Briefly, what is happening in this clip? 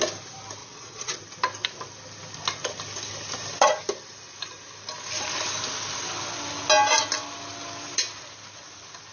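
Mutton head pieces sizzling in oil and onion-tomato masala in a pressure cooker, stirred with a spatula that knocks and scrapes against the pot.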